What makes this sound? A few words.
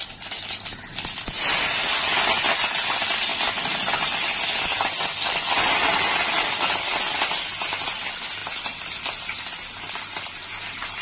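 frying oil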